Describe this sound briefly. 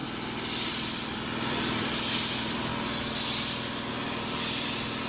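Compressed air jetting continuously from a handheld air blow gun: a loud, steady hiss.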